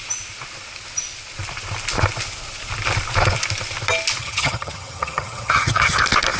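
Mountain bike riding a rough dirt trail: irregular knocks and rattles as the bike jolts over bumps, over a low rumble. It starts fairly quiet and grows busier from about one and a half seconds in, clattering most near the end.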